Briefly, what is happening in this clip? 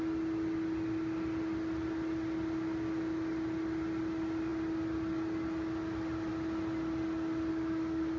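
Steady machine hum from a powered-up Takano B201 slitter rewinder standing idle. It holds one constant mid-pitched tone with fainter overtones, unchanging throughout.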